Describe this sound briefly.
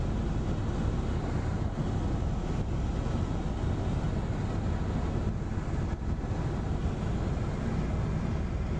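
Helicopter cabin noise in flight: a loud, steady din from the rotor and engine heard from inside the cabin, with a faint steady whine above it.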